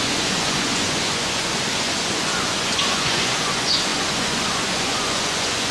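Steady outdoor background hiss, with two faint short high chirps around the middle.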